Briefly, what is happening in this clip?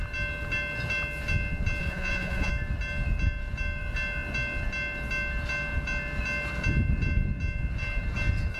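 A switcher locomotive hauling hot metal bottle cars rumbles along the track while a railroad bell rings steadily and continuously.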